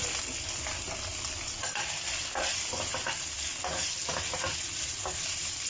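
Sliced onions sizzling in a little oil in a wok over low heat, while a spatula scrapes and knocks against the pan about once or twice a second as they are stirred.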